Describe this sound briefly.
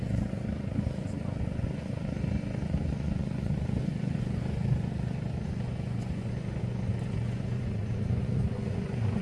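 A steady low engine drone that grows gradually louder, as if drawing nearer.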